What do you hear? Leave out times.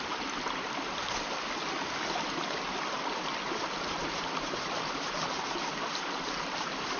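Small mountain creek running shallow over rocks and riffles, a steady rush of water.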